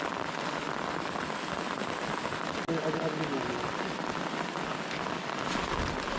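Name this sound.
rain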